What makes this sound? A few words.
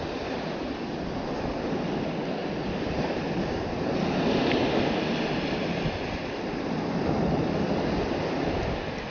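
waves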